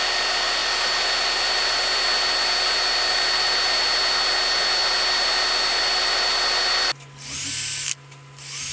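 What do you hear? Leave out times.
A small electric power tool running.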